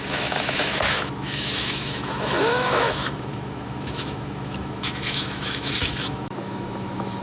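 Cardboard and paper packaging being slid and rubbed by hand: a box slides out of its cardboard sleeve with a sharp knock about half a second in and a brief squeak of rubbing card, then a paper band slides off a metal case with more rubbing and a small click near the end.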